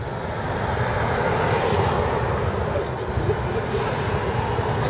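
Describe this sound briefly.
Street traffic.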